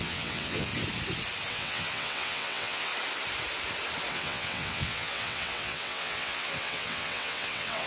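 Waterfall: a steady, even rushing hiss of falling water, with a few soft low swells near the start.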